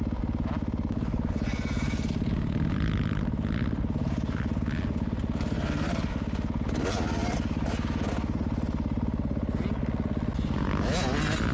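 Motocross bike engine idling close up with a fast, steady putter, while other dirt bikes rev on the track, one rising in pitch near the end.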